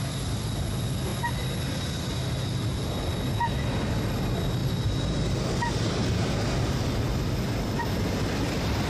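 Double-stack intermodal well cars loaded with containers rolling slowly past upgrade, a steady heavy rumble of wheels on rail. A short high-pitched ping recurs about every two seconds.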